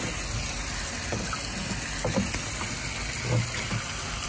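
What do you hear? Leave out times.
Small rock waterfall splashing steadily into a pond.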